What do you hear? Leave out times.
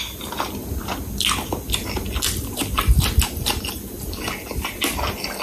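A person chewing and biting mouthfuls of stir-fried instant noodles (pancit canton) and hotdog close to the microphone: a steady run of small wet mouth clicks, with a few dull thumps.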